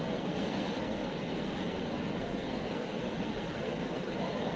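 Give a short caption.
Steady rushing of water pouring over a concrete dam weir and churning white below it.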